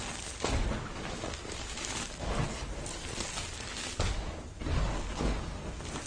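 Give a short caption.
Hands scooping dry, gravelly dirt and letting it pour through the fingers: a steady rustling patter of falling grains, with small stones clicking and soft thuds as handfuls land.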